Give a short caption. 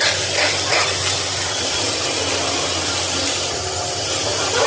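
Hammer blows on steel.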